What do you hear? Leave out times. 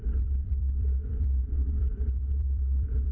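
Steady low rumble of wind buffeting the microphone on a bicycle riding downhill, mixed with the tyres rolling over a gravel dirt road.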